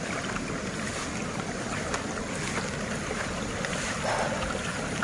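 Steady, even hiss of wind on the microphone, with a brief faint sound about three and a half seconds in.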